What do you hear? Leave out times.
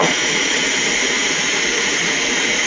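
Steady hiss of a LEXIVON LX-770 butane soldering iron burning gas on its highest setting.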